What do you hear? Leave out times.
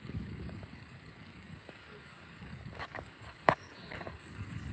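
Low, uneven rumbling on a handheld phone microphone.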